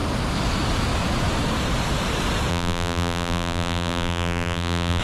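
Dam runoff rushing down a concrete spillway channel and churning into white water, a loud, steady roar of water at high spring release flow.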